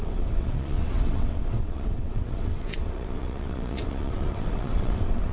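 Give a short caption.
Road vehicle, most likely a car, driving.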